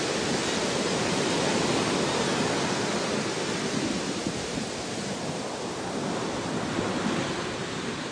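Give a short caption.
Ocean surf washing on a shore.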